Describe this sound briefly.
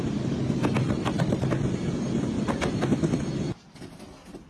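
Repair-shop hand work on a car body.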